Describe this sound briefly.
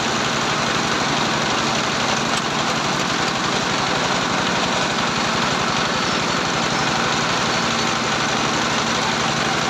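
Small single-cylinder diesel engine running steadily at an even, fast beat while driving a dough extruder.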